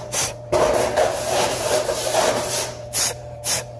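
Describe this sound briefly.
Dust being rubbed and scrubbed off the sheet-metal reflector of a radiant tube heater.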